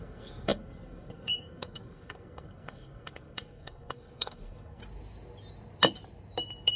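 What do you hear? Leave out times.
A metal spoon clinking and scraping against a ceramic bowl and a glass jar as ground spice powder is spooned into the jar.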